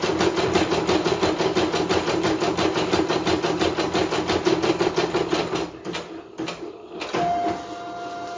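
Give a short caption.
CNY E900 portable embroidery machine stitching a design at speed, its needle going in a rapid, even rhythm.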